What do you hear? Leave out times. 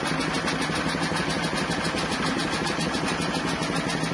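Small single-cylinder petrol engine running steadily at constant speed, driving a soybean dehulling machine.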